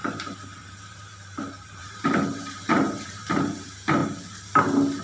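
Spatula stirring chopped cabbage and onion in a kadhai on the stove, scraping the pan in short strokes: a few scattered at first, then regular, about one every two-thirds of a second.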